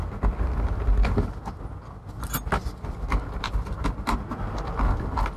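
The plastic casing of an aftermarket MacBook MagSafe charger being turned and worked in the hands: a string of sharp plastic clicks and taps over low rubbing, the loudest click about four seconds in. The shell is being flexed to find how it is held shut, which seems to be glue.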